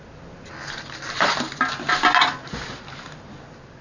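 Wooden strips and pieces being handled on a tabletop: a few short clattering knocks and rattles in the middle, two of them sharper.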